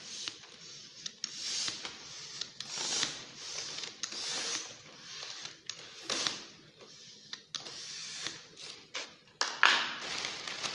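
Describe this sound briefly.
Mylar foil balloon crinkling and rustling as it is filled with a plastic hand pump and handled.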